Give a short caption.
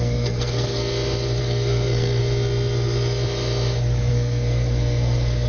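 A 1/2-horsepower 6-inch bench grinder running with a steady hum, with a vise part pressed against its wire wheel in three spells of hissy scrubbing that strip the old grease and crud.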